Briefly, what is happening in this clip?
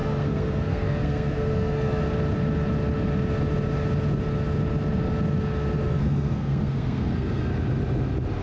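Honda CMX500 Rebel's parallel-twin engine running at a steady cruise, with wind rushing over the microphone. The engine note drifts slowly up and down.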